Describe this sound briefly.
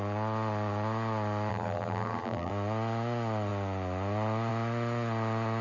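Vintage 68cc Lombard two-stroke chainsaw at full throttle, cutting through a large log.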